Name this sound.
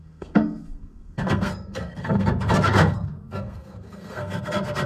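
scraping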